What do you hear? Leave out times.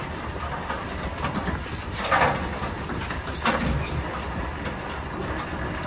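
Workboat engine running steadily under the rattle and knock of wire crab pots being handled and shaken out.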